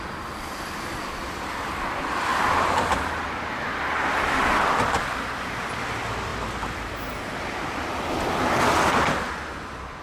Pancevacki most, Belgrade - Pancevacki most (Pancevo bridge)